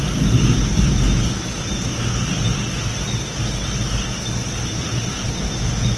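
Distant thunder rumbling low, swelling about half a second in and building again near the end, over a steady high chirring of night insects.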